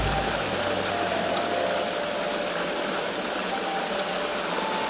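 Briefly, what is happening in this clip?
Steady rush of a stream running over rocks.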